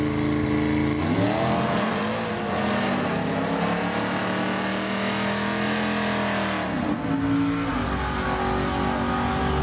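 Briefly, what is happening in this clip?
Drag car's engine running loud: a rumbling idle.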